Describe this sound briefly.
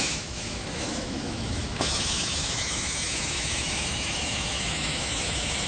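Carpet-cleaning extraction wand spraying hot water onto carpet and sucking it back up: a loud, steady hiss over a low rumble.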